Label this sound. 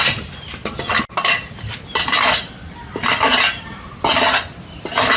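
scraping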